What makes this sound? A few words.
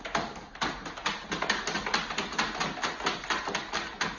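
tapping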